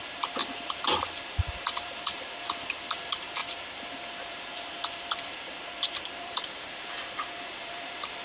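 Computer keyboard typing: quick, irregular key clicks as a terminal command is typed out. The clicks thin out to a few single presses near the end, as Enter is pressed.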